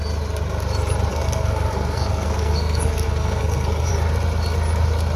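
Massey Ferguson 260 tractor's three-cylinder diesel engine running steadily under load while it pulls a zero-till seed drill through a tilled field.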